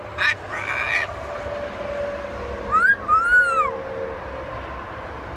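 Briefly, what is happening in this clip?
Green-winged macaw vocalizing.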